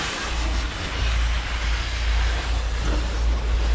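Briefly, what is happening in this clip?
Wind buffeting the microphone on a moving chairlift.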